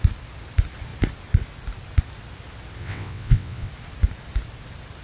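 Fingertips tapping on a smartphone touchscreen while typing on the on-screen keyboard: about a dozen soft, irregular taps, with a pause of about a second in the middle.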